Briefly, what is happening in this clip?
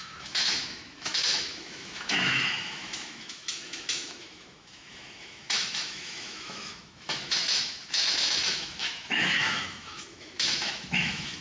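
Heavy, forced breaths and short grunts of effort from two men straining against each other in an arm-wrestling bout.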